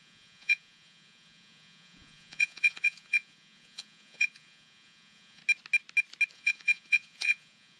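VTech CS5113 cordless phone handset beeping at each button press while its menu is scrolled: short beeps all of the same pitch, one or two at a time at first, a quick run of four about two seconds in and a faster run of about eight near the end. A faint steady low hum lies underneath.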